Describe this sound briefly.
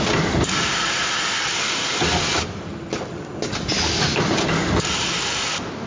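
Automatic tobacco-packing machine running in repeating cycles.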